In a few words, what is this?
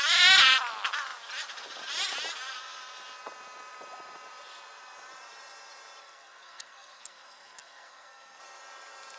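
flying insect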